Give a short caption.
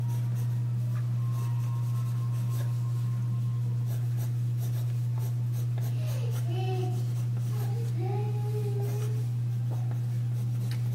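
Pencil scratching on drawing paper in many short sketching strokes, over a steady low electrical-sounding hum.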